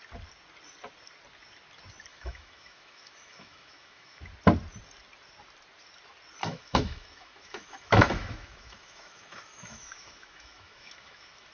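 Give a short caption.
Knocks and thumps of a woven split-bamboo panel being handled and set down on a bamboo floor: a few light knocks.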